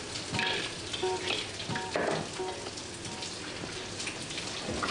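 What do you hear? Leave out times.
Food sizzling in hot oil, with stirring and a few clinks of metal utensils.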